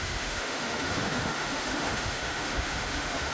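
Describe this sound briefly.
Running water from a small mountain brook splashing through wildflowers.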